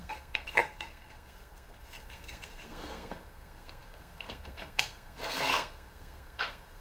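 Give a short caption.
Workshop handling noise.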